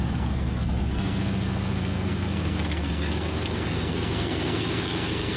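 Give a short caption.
Stuart M3A1 light tank's seven-cylinder radial engine running as the tank is driven, the engine note rising and falling with the throttle. The sound changes abruptly several times where short clips are joined.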